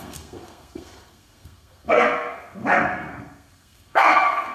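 Great Dane barking three times during play, loud single barks a little over a second apart, each trailing off in the room's echo.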